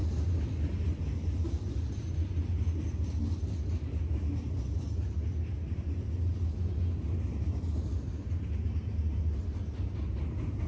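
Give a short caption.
Freight cars, mostly covered hoppers, rolling past at trackside with a steady low rumble of steel wheels on rail.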